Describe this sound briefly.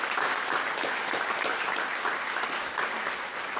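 Assembly audience applauding, many hands clapping together.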